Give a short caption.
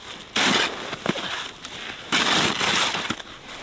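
Red plastic scoop being driven into deep snow: about five scraping, scooping strokes at uneven intervals.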